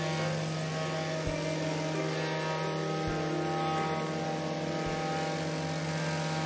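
Small gasoline engine of a vibratory plate compactor running steadily while the plate is worked over loose crushed gravel.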